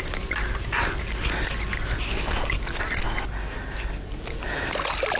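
Scattered splashes and drips of water, with sharp clicks and rustles of a just-landed largemouth bass being handled close to the microphone. A denser cluster of splashy clicks comes about four and a half seconds in.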